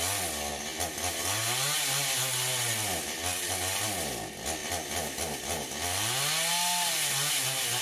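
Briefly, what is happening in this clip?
Two-stroke chainsaw being started.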